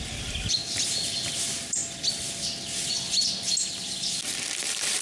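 Small forest birds calling faintly: a few short, high chirps scattered over quiet background.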